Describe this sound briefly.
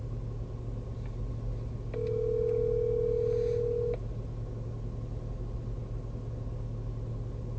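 Phone ringback tone of an outgoing call.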